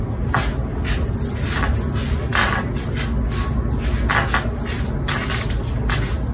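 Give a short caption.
Small letter tiles being picked through and slid about on a tabletop by hand, giving irregular light clicks and rustles.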